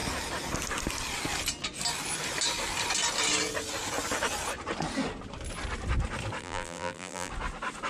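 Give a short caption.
Elhew English pointers panting hard from exertion after bird work.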